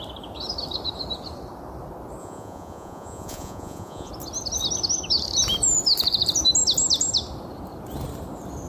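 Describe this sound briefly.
A small songbird singing loud, fast, high trilling phrases.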